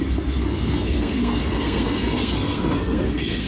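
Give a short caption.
Freight train's tank cars and covered hopper rolling past close by.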